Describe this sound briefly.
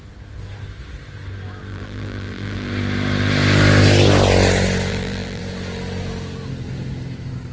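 A motor vehicle driving past.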